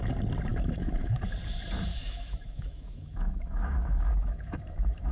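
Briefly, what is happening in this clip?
Underwater audio from a camera housing moving over a seaweed-covered seabed.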